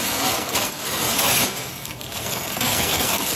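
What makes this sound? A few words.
tissue paper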